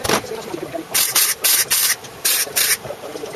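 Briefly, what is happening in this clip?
MIG welder laying short tack welds on the car's steel inner sill and floor pan.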